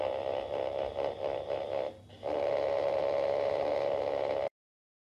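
Vibratissimo Panty Buster smart vibrator buzzing and rattling against a wooden tabletop while an attacker drives it remotely from a phone. It buzzes in uneven pulses for about two seconds, stops briefly, then buzzes steadily for about two seconds before cutting off suddenly.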